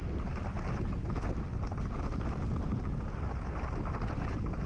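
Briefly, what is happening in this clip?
Heavy wind buffeting on an action camera's microphone at mountain-bike downhill speed, over the rumble of knobby tyres on a dirt trail.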